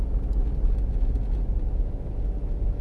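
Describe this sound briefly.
A two-wheel-drive van on snow tyres driving up a snowy road: the engine runs steadily under a low road rumble.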